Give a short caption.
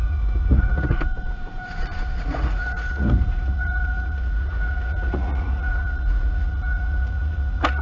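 Car engine and road noise heard from inside the cabin while driving, a heavy uneven rumble.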